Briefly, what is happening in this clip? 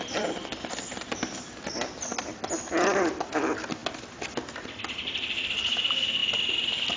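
Young Jack Russell Terrier puppies whimpering and squeaking in several short bouts of rising and falling whines.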